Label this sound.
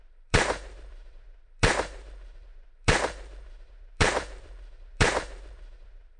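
revolver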